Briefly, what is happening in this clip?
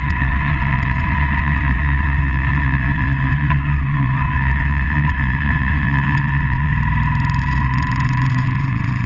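Motorcycle engine running under way at road speed.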